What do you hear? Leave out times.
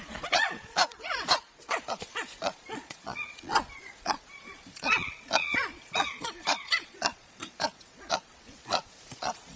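Several chimpanzees calling over food.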